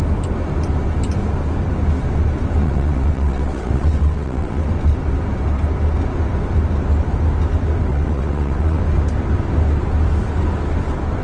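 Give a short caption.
Steady road and tyre noise heard inside the cabin of a Jaguar I-Pace electric SUV moving at speed, mostly a low rumble.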